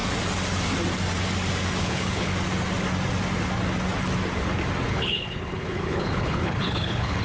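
Water poured in a steady stream into a hot wok of sautéed onions, a rushing splash that stops suddenly about four and a half seconds in. A steady low hum runs underneath throughout.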